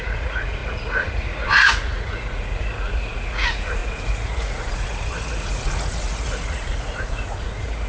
place revisited on warm evening in late spring
(Sony PCM D50, DPA 4060)
16 June, 22:30